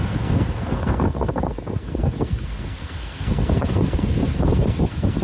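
Wind buffeting the microphone in a moving open golf cart: an uneven, gusty rumble that grows heavier in the second half.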